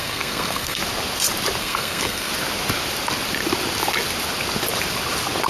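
Donkeys chewing and slurping apple, with irregular wet crunches and mouth clicks.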